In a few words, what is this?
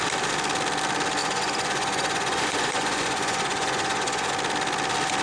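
machine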